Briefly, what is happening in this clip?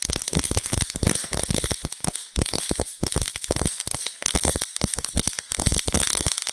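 Svea 'Crackling Snowball' ground fountain firework burning: dense, rapid crackling over a steady hiss from the spark jet.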